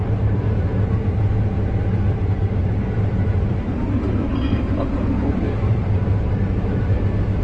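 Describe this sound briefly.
Case IH Axial-Flow combine harvester running while harvesting soybeans, heard from inside its cab as a loud, steady low hum of engine and threshing machinery.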